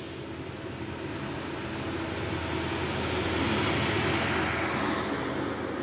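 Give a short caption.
A heavy truck hauling an excavator on a low-bed trailer passes by.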